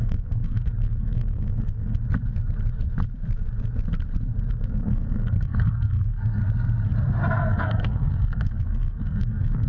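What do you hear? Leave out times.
Steady low rumble of wind buffeting the microphone and bike tyres rolling over a dirt track, with a dog pulling the bike along.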